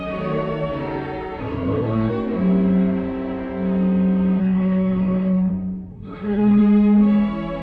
Palazzo del Governo, Rijeka, string quartet
String quartet Dominant from Moscow
Rijeka, Croatia, 5 March 2010